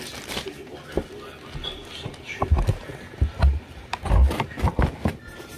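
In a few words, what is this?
plastic bag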